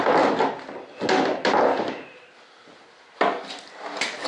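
Moulded composite RC jet wing being pried and lifted out of its mould: three bursts of sharp cracks and knocks as the part releases from the mould.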